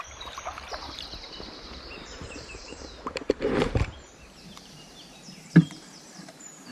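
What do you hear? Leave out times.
Shallow stream water running, with irregular splashes and clicking handling noises while a caught trout is brought in and handled at the water.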